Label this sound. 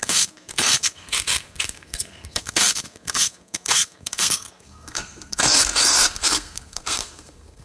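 cordless ratchet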